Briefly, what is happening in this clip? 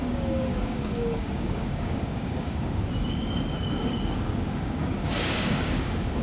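Electric commuter train heard from the cab, pulling into a station: a steady rumble with a motor whine falling in pitch as it brakes.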